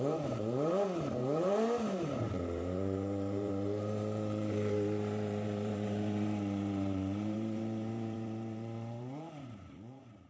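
Kawasaki Ninja ZX-25R's 250 cc inline-four revved through an aftermarket racing exhaust, the bike standing still. Three quick throttle blips, then the revs are held up steadily for about four seconds and drop back. Two more quick blips follow, and the sound fades out near the end.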